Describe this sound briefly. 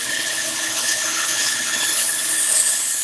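Grizzly bandsaw running and cutting a wooden spoon blank.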